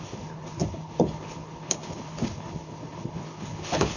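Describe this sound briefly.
Scattered faint clicks and knocks of hands working at a car's rear tail-light fittings.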